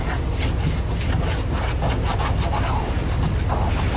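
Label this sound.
wiping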